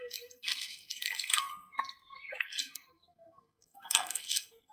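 Noodles stirred and lifted with a metal spoon in a pot of boiling water: wet splashing and squelching in several short, irregular bursts.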